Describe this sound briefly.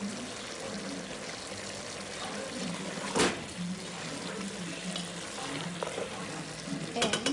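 Cassava in sauce sizzling steadily in a frying pan while a wooden spoon stirs in chopped coriander, knocking against the pan a few times.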